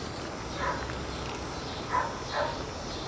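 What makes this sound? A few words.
dog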